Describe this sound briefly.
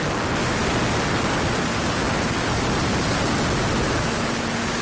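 Electric motor and propeller of a World Models Thermal Rider EP radio-controlled plane running in flight, heard from a camera on the plane, under heavy wind rush on the microphone.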